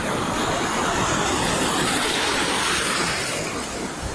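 Ocean surf washing in over shallow sand, a steady rush that swells past the middle and then eases.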